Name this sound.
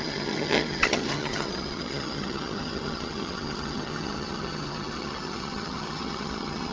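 propane torch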